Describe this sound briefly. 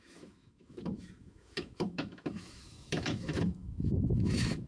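Work on the rear anti-roll bar drop-link nuts: a run of metallic clicks and knocks from a ratchet spanner.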